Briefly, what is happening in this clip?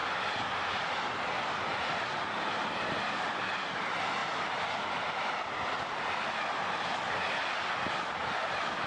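Intermodal container freight train running past close by at speed.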